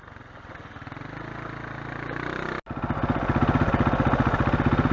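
Quad bike (ATV) engine revving, its pitch rising steadily, then after an abrupt cut running louder with a fast, even pulsing beat as the quad rides along, heard from a camera mounted on the quad.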